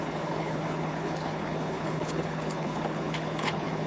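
Steady machine hum with a low drone throughout, with a few faint small clicks in the second half as a hand screwdriver turns screws into the lock's metal end plate.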